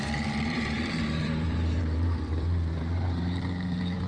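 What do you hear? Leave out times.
Off-road Suzuki Jimny engine running hard under load, revving up and down again and again as the four-wheel-drive works through rough terrain.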